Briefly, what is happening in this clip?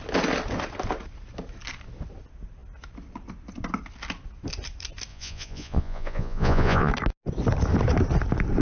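Handling noise from a handheld camera being grabbed and moved about.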